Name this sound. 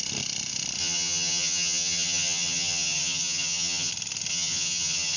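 rice thresher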